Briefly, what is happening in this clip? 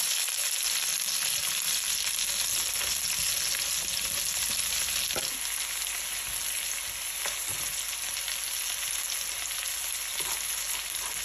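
Sliced sausage, onion and carrot sizzling in oil in a wok, with a wooden spatula stirring and now and then scraping or knocking against the pan.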